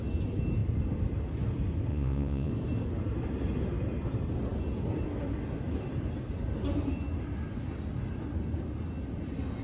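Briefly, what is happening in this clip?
A train rolling past with a steady rumble of wheels on rail.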